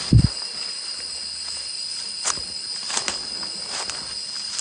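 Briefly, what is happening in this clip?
Footsteps through dry leaf litter and undergrowth.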